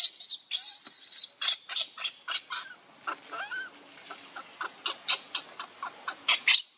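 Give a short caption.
Baby macaque screaming.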